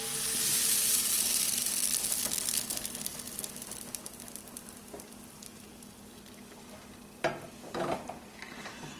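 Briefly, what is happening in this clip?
Thin crepe batter sizzling in a hot frying pan.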